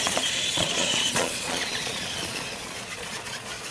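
R/C monster trucks' drivetrains whining as they race over dirt, the high whine falling in pitch over the first couple of seconds, with scattered clicks and knocks.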